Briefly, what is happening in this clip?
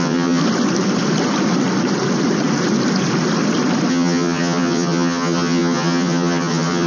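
Steady recorded rain: an even, rushing water hiss that does not let up, with scattered faint ticks of drops.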